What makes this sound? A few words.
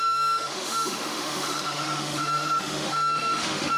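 reversing alarm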